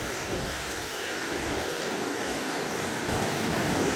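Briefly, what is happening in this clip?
Small creek's water rushing steadily over shallow riffles.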